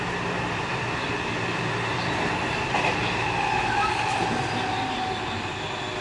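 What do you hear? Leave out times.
Onboard a JR West 207 series 1000 subseries EMU: its unrenewed Toshiba GTO-VVVF inverter and traction motors whine in several tones at once, all falling steadily in pitch as the train slows.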